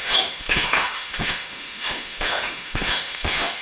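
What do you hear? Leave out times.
Sliced onions sizzling in hot oil in a metal kadai, stirred with a spatula that scrapes and knocks against the pan.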